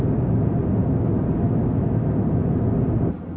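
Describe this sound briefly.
Steady cabin noise of an Airbus A350 in cruise: a loud even rush with a low hum.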